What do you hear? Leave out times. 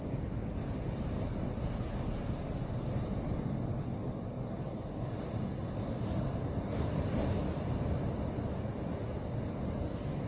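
A steady, low rumbling noise with no clear beat or tune, swelling and easing slowly.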